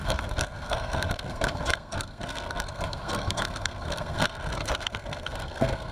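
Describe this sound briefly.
Mountain bike ridden fast down a rough dirt forest trail: a continuous low rushing rumble with tyres on dirt and many short rattles and knocks as the bike clatters over bumps.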